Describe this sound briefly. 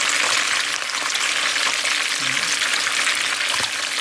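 Whole mackerel shallow-frying in hot oil in a skillet: a steady, loud sizzle and crackle of spitting oil.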